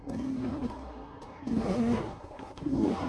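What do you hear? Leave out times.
Sherco 250 SE-R two-stroke dirt bike engine revving hard in repeated bursts, its pitch sweeping up and down.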